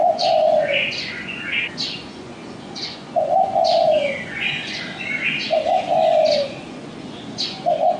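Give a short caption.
Outdoor birdsong.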